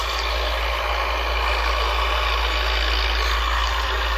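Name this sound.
rumble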